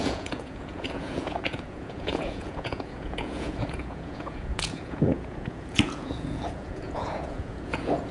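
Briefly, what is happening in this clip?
Close-miked chewing of a cherry-filled croissant: irregular soft mouth clicks and smacks.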